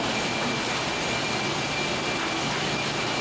W Mt Royal Ave, Baltimore, MD - MICA Store
The back of the MICA art supply store.